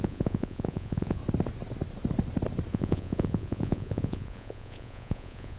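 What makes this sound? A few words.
horse hooves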